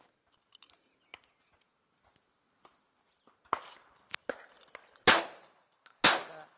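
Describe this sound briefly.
Shotgun shots during dove shooting.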